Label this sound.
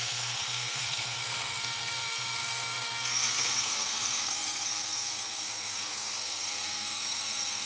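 cut-off saw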